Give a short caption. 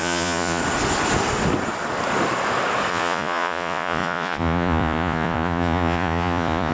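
Jet airliners, among them a Boeing 737, passing low overhead on landing approach: a continuous engine rush.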